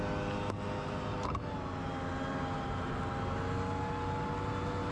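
New Holland TC56 combine harvester's engine running steadily close by, with two sharp clicks about a second and one and a half seconds in.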